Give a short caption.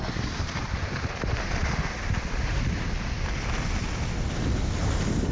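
Wind buffeting an action camera's microphone while skiing downhill, mixed with skis hissing and scraping over packed snow. The noise rises and falls throughout.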